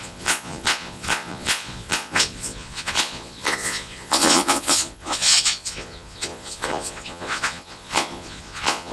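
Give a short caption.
Hand hammer striking red-hot car-axle steel on a steel post anvil while forging an axe head.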